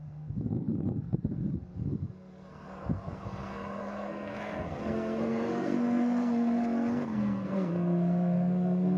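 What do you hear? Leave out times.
Donkervoort D8 GTO-JD70's turbocharged Audi five-cylinder engine pulling hard, its pitch climbing slowly and dropping sharply at each gear change.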